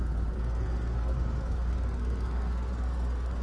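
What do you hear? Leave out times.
Steady outdoor road-traffic rumble with a low hum underneath.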